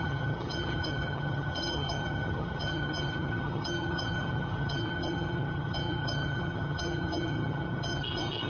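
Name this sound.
crossing bell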